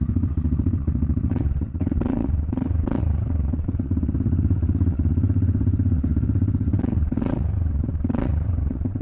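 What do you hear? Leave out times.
2001 Yamaha Grizzly 600's single-cylinder four-stroke engine idling steadily in neutral through an aftermarket muffler.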